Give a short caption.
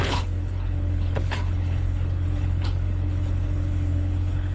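Kubota mini excavator's diesel engine running steadily under load as the boom and bucket dig into dirt, with scattered clanks and knocks from the bucket and arm working.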